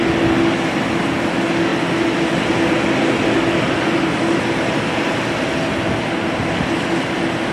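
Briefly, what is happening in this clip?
Jet airliner engines running at an airport: a steady rumble and hiss with a constant low hum, with no clear rise or fall.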